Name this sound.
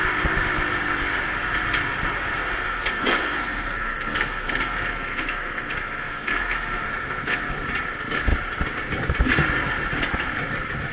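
motorcycle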